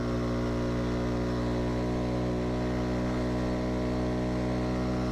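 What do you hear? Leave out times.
Linhai 400S Dragonfly ATV's single-cylinder engine running under way through an aftermarket imitation Akrapovic exhaust.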